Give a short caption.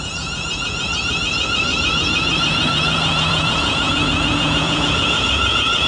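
Class 350 Desiro electric multiple unit pulling away past the lineside, its traction motors giving a whine of several steady high tones over a low running rumble.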